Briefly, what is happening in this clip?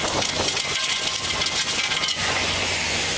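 Railway track vacuum-cleaning machine running: a steady engine hum under a continuous rushing suction noise, with a dense patter of small hard clicks.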